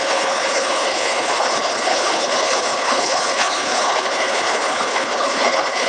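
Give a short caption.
V/Line N-class diesel-electric locomotive and passenger carriages moving slowly through the station yard: steady train running noise of engine and wheels on rail.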